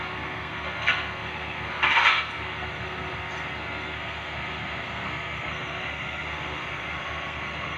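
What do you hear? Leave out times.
Heavy equipment diesel engine idling steadily.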